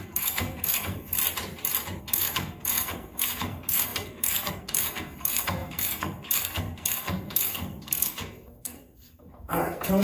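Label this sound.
ratchet wrench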